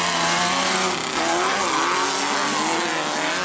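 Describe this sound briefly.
Engines of tube-frame off-road racing buggies running hard on a dirt track, their pitch rising and falling as the drivers rev.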